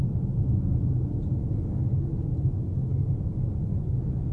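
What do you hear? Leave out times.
Steady low rumble of a car driving on a paved road, heard from inside the cabin: engine and tyre noise.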